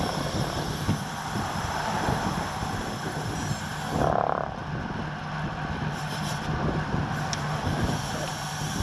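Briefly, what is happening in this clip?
Steady rush of wind over a bike-mounted action camera's microphone, with tyre and road noise, from a road bike riding at about 24 mph.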